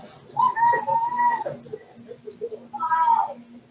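A cat meowing twice: a longer call lasting about a second, then a shorter one near the end that drops in pitch as it ends.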